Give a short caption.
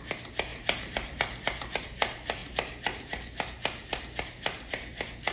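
Stiff new lineman's pliers worked open and closed over and over, their steel pivot gritty and grindy with valve grinding compound.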